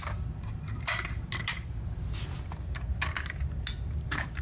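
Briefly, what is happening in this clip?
Manual fire alarm pull stations being pulled one after another.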